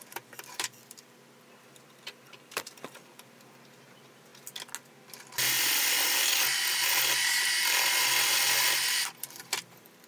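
Milling machine spindle turning a shop-made boring head as it cuts a bore in a metal plate: a steady, loud cutting noise comes in about five seconds in and stops cleanly about four seconds later. Before and after it, scattered light clicks and taps from the tooling being handled and adjusted.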